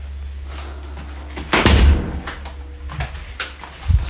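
A single loud thump about halfway through, over a low steady hum.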